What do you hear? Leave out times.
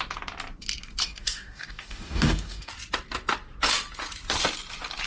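Hard plastic parts of a toy submachine gun clicking and clattering as it is handled and its magazine is taken out. There are scattered light clicks.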